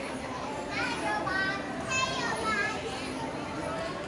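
Young children's voices and crowd chatter in a busy public space, with high-pitched children's calls about a second and again about two seconds in.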